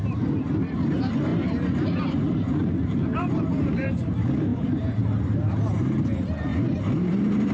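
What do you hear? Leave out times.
Mud bog trucks' big engines at full throttle, revving up and falling away several times as they power through the mud pit.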